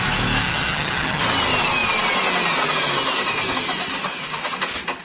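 Parkside PDM600B2 mini wood lathe with a log mounted: a turning tool cutting at the spinning log at first, then the motor switched off and winding down, its whine falling in pitch and fading over several seconds.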